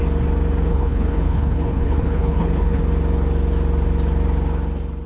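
An engine running steadily at an even speed, driving the pump that pushes liquid feed through a hose into a feeder tub.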